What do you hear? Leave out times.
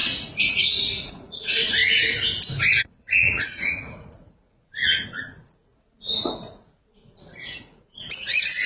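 Cockatiels chirping in quick, high-pitched calls.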